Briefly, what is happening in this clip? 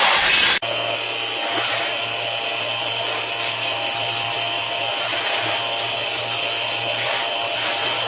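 Workshop tool noise.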